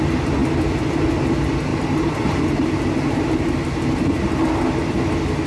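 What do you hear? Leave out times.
Diesel express train running at just under 100 km/h, heard from inside the driver's cab: the steady running noise of the engine and the wheels on the rails, with a steady low hum.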